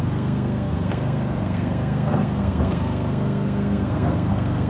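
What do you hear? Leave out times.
A vehicle engine idling steadily with a low drone.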